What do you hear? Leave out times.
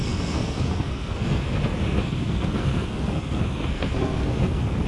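Steady low wind buffeting on the microphone over the road noise of a moving car.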